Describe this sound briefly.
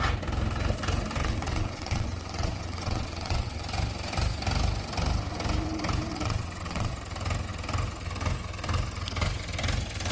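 Mahindra 475 DI tractor's four-cylinder diesel engine running steadily at idle with an even diesel knock, driving the rear-mounted log loader.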